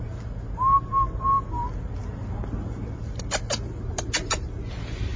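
A Japanese bantam chicken gives a short whistle-like call about half a second in, a rising note that breaks into three quick notes. A few seconds later comes a quick run of about five sharp clicks, over a steady low rumble.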